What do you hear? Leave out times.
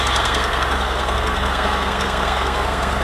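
Diesel engine of a small crawler bulldozer running steadily under load as the dozer pushes a heap of wet soil.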